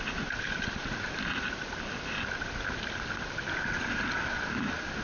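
Stand-up paddle strokes: the paddle blade dips and pulls through lake water with small splashes and drips about once a second. A steady high tone sits underneath.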